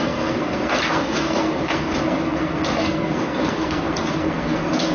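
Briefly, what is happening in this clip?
Steel plate armour (helm, breastplate, pauldrons and arm plates) clanking and rattling irregularly as the wearer moves in it, over a steady low hum.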